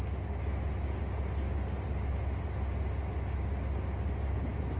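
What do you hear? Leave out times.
Diesel railcars idling at the platform, a steady low rumble.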